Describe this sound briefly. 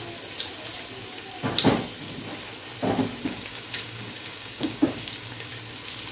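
Shallots and whole spices (cinnamon stick, star anise) frying in oil in an aluminium pot, a soft steady sizzle, with a few light knocks of utensils.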